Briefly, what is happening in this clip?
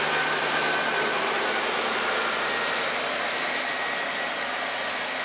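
Fendt tractor pulling a slurry tanker, its engine running with several whining tones that slide up and down in pitch.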